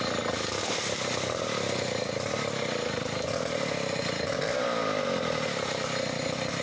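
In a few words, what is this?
chainsaw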